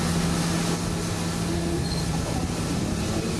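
Large-format flex banner printer running as it prints: a steady mechanical hum with a constant low tone.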